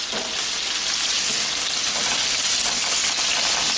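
Thick burger patties frying, a steady sizzle with faint crackles that grows slightly louder in the second half.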